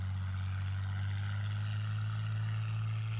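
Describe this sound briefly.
Hawker Hurricane Mk.I's Rolls-Royce Merlin V12 engine at take-off power as the fighter rolls down the runway, lifts off and climbs away.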